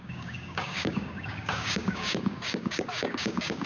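A rapid, irregular series of about a dozen sharp thuds and clicks: arrows striking a foam 3D boar target one after another.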